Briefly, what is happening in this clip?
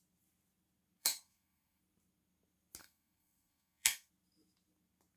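Pena slipjoint pocketknife's backspring snapping the blade open and shut.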